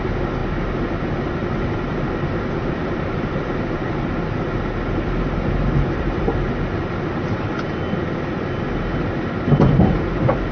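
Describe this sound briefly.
Steady rushing noise of torrential rain heard from inside a moving car, with the vehicle running underneath.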